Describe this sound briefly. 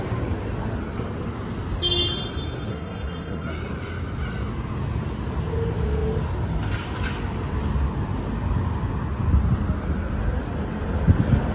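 City street traffic.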